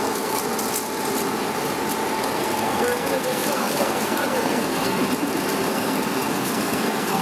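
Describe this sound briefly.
LFQ slitting rewinder machine running: a steady mechanical rush with a constant whine over it.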